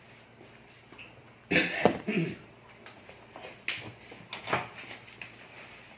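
Scattered rustles and knocks from a wet Shih Tzu puppy being handled and combed on a towel, with a short vocal sound about two seconds in.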